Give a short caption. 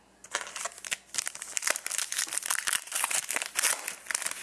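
Foil trading card pack wrapper crinkling as it is handled and torn open.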